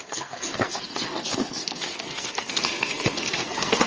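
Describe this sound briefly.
Wooden dugout canoe being dragged through tall grass and mud.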